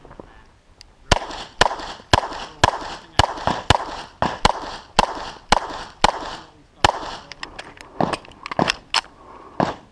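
A semi-automatic pistol firing a long string of loud shots, mostly about two a second, the first about a second in, with a brief pause near the last third.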